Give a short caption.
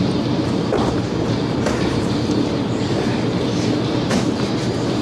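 Steady drone of a factory ship's machinery, broken by several sharp knocks.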